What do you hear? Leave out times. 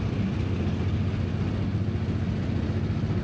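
Engine of a small river boat running steadily at an even speed, a constant low hum.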